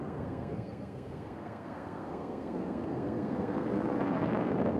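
Jet noise from an RAF Eurofighter Typhoon's twin EJ200 turbofans flying high overhead: a deep, steady rush that grows louder from about three seconds in.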